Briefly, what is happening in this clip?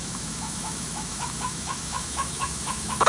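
Ko Shamo chickens clucking in short, quick runs.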